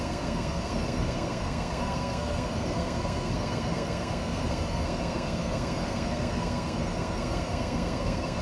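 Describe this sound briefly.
Steady flight-deck noise of a Boeing 737-800 on approach.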